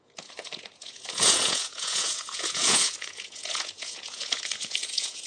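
Clear plastic packet of 10-rupee coins crinkling and rustling as it is squeezed and turned in the hands, with the coins shifting inside. It is loudest twice, about one and a half and three seconds in.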